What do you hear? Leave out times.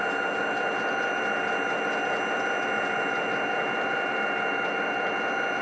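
Model train running: the steady whine of the locomotive motors and gearing over a continuous rattle of wheels on track, as model diesels pull coal hoppers.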